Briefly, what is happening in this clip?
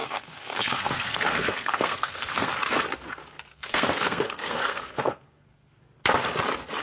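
A block of ice being broken up and crushed by hand in a plastic basin: dense crunching and cracking, with chunks clinking against each other.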